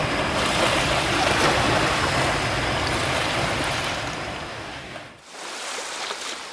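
Sea waves washing on the shore, a steady rush that fades out about five seconds in, followed by a quieter seaside ambience.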